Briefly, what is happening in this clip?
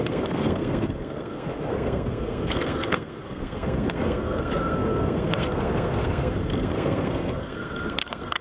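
Steady loud wind rushing over the camera microphone during a tandem skydive, with a few brief dips.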